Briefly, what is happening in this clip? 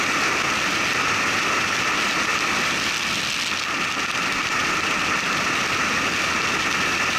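Steady noise of a truck driving along a paved road, picked up by a camera mounted on the outside of its body: tyre and wind noise with a low engine hum that comes and goes underneath.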